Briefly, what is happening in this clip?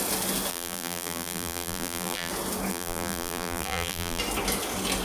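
Bread sandwich in egg frying with a faint steady sizzle in a nonstick pan.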